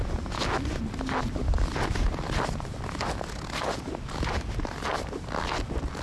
berlin hbf, approaching - berlin hbf, approaching by feet, snow
05.01.2009 19:30, approaching main station by feet, snow, -10°
Hauptbahnhof, 5 January, 19:30